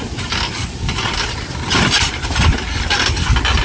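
Trampoline springs and mat creaking and clicking under light bouncing and steps. There are several irregular clicks, with soft low thumps in the second half.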